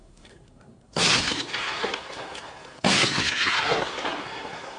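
Two gunshots about two seconds apart, each sudden and loud with a long echoing tail.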